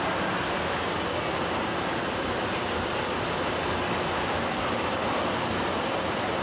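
Steady city traffic noise, an even continuous hum of cars on nearby streets with no distinct single event standing out.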